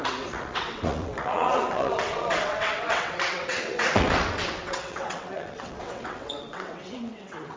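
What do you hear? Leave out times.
Table tennis balls clicking off bats and the table in rallies, many quick ticks through the whole stretch. People talk steadily in the background.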